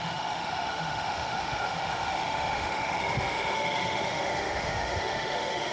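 1:10 scale RC semi-truck with a box trailer driving slowly on asphalt, giving a steady, even mechanical running sound. There is a single short low thump about three seconds in.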